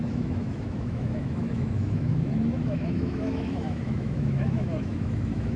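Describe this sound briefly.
Busy city street ambience: a steady rumble of road traffic, with people talking as they walk by.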